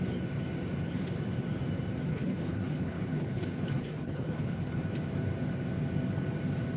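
Airliner cabin noise on the ground: the engines running steadily with a constant low rumble and a faint steady whine, heard from inside the cabin.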